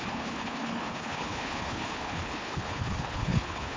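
Hot spring water running down travertine terraces, a steady rushing hiss, with a few low bumps about two and a half seconds in.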